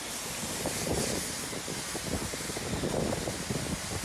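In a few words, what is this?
pressure washer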